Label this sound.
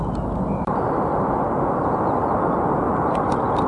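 ambient noise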